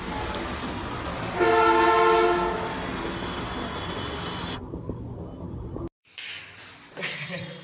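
A loud horn sounds once for about a second, several steady tones together, over a steady outdoor rumble. The audio cuts off abruptly about five and a half seconds in, and quieter, muffled sounds follow.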